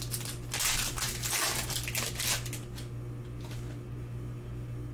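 Plastic foil wrapper of a Prizm Mosaic basketball card pack crinkling and tearing as it is ripped open by hand, in two loud bursts about one and one and a half seconds in, then a softer rustle.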